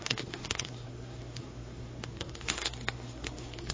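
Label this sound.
plastic bag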